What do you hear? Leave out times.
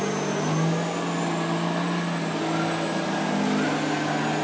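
Big diesel engines of monster mud trucks running hard under load as their lugged tyres churn through deep mud, the engine note rising and falling, with a thin high whine wavering above it.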